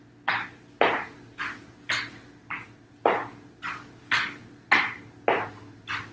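Chair step-ups: sneakered feet stepping up onto a padded chair seat and back down to the floor, a steady run of soft thumps about two a second.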